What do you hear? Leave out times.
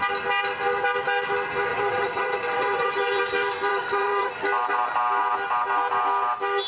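Car horns honking almost without pause as a line of cars drives past, several horns sounding at once and overlapping.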